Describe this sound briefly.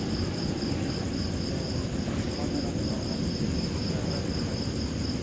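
Night insects trilling steadily in a high, finely pulsing tone over a low rumbling background noise.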